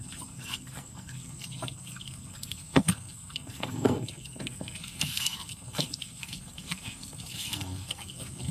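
Scattered small knocks and wet splashes as a baited crab line is hauled in hand over hand over a boat's side, with one sharper knock about three seconds in.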